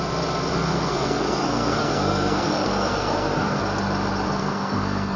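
Engine of a milk tanker truck running steadily as the truck drives slowly out of a garage, an even, unbroken rumble.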